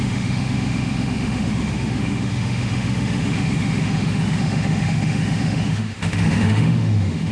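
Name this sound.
car engine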